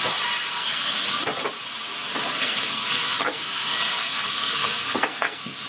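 Sawmill saw running and cutting through a log, a loud, steady hissing noise of the blade in the wood. A few brief knocks and short dips in level come through as the timber is shoved along the feed table.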